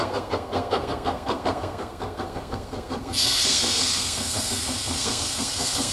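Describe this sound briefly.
Steam locomotive approaching under power, its exhaust beating in an even rhythm that grows a little louder.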